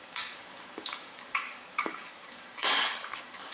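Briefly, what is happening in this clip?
Toy truck with a metal cab cracking and clicking under a sneaker sole as it is stomped and pressed down: a series of sharp cracks.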